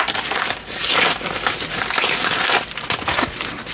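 A yellow padded mailer and the plastic bag inside it crinkling and rustling in irregular bursts as they are handled.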